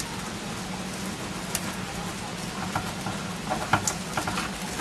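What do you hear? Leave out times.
Hands fluffing and adjusting the branches of an artificial pine wreath.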